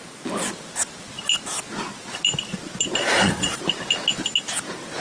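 Malaklı Anatolian shepherd dog sniffing and snorting with its nose at a mouse, with a string of short, sharp high squeaks from about one and a half seconds in.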